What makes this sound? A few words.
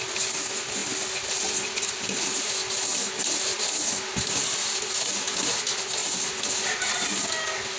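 paint roller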